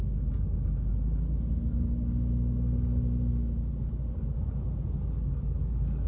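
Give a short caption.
Car cabin road noise while driving: a steady low rumble of engine and tyres on wet pavement.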